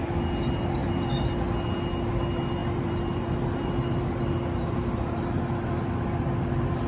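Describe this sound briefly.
Kawasaki M8 electric multiple-unit train standing at the platform, its onboard equipment running with a steady hum over a low rumble.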